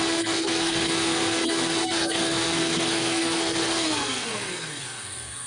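Countertop personal cup blender running at full speed with a steady motor whine. About four seconds in the motor is released: its pitch falls as it spins down, and it stops just before the end.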